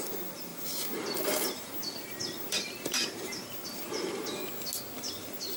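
Small neodymium magnet balls clicking as they snap together while being handled, with a brief rustle of the balls about one and a half seconds in and three sharp clicks in the second half, the loudest about three seconds in.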